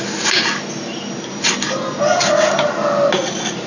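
Kitchen knife slicing through a tomato and knocking on a wooden cutting board, four separate cuts with the loudest about half a second in. A drawn-out call sounds faintly in the background for about a second, starting around the middle.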